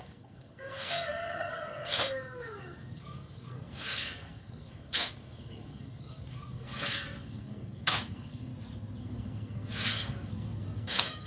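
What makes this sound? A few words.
shovel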